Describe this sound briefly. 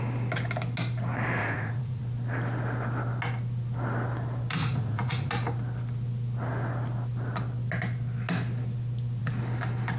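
Scattered light clicks, taps and scrapes of a hand screwdriver and metal parts as the screws of a Kirby Generation 3 vacuum motor are snugged up by hand and the motor is handled, over a faint steady low hum.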